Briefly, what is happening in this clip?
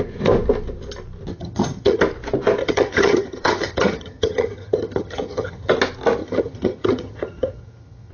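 Hands unpacking an acrylic tray from its packaging.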